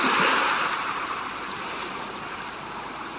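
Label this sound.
ocean waves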